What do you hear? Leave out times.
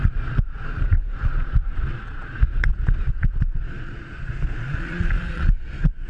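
Honda TRX90 mini quad's small four-stroke single engine revving up and falling off again and again while racing on a dirt track, under rushing wind on a helmet-mounted camera, with frequent sharp knocks and thumps from the bumpy ride.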